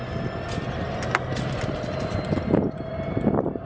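Golf cart driving up a steep hill under load: a steady running hum with a constant whine over tyre noise. A few sharp clicks and rattles from the cart, the loudest just over a second in.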